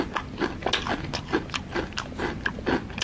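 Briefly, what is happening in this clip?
A person chewing a mouthful of ice cream with crunchy graham cracker pieces close to the microphone.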